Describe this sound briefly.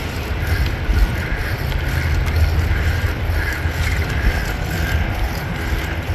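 Low wind rumble on the microphone from moving along a paved trail, with faint regular ticks and a steady high chirring in the background.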